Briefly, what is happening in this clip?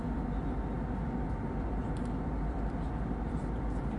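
Steady in-flight cabin noise of an Airbus A320neo, heard from a window seat beside the engine: a constant rush of engine and airflow with a faint steady whine.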